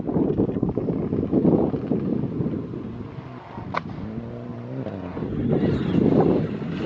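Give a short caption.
Mitsubishi Lancer Evolution rally car at full throttle on a gravel special stage, its revs rising and dropping back with each gear change as it passes.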